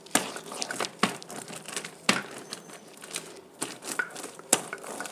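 Plastic sheet crinkling and crackling as a wooden rolling pin presses and rolls a layer of hot jaggery-and-chickpea chikki flat beneath it, with irregular sharp clicks now and then.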